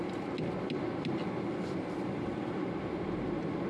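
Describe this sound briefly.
Vehicle running over a rough, unpaved dirt road.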